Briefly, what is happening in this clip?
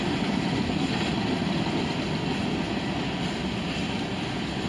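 Covered hopper cars of a CSX freight grain train rolling past at close range: a steady, loud rumble of steel wheels on rail that swells and eases slightly as the cars go by.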